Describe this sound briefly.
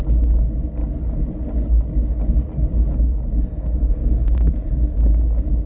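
Steady low rumble of wind buffeting and road noise on the microphone of a bike-mounted camera as a road bike rolls along asphalt.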